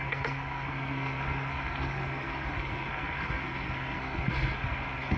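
A small engine idling with a low, steady hum that fades out shortly before the end. Two sharp clicks come just under half a second in, and dull thuds of boots stepping onto the logs follow near the end.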